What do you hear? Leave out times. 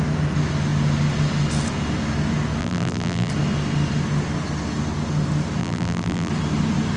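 A vehicle engine idling nearby: a steady, even low hum that does not change.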